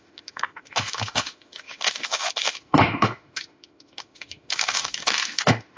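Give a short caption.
Wrapped trading card packs and their cardboard box handled on a wooden table: irregular rustling and crinkling of the wrappers, with occasional knocks as packs are set down.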